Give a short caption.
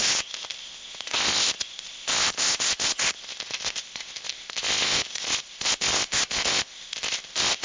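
Arc welder crackling in short bursts, tack weld after tack weld, joining a steel sheet floor pan to a steel tube frame. A faint steady high whine runs underneath.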